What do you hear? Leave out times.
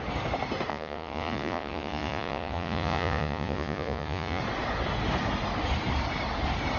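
A JR Freight EF210 electric locomotive and its freight train pass close by, with a dense rolling rumble and a steady clickety-clack of wheels over rail joints.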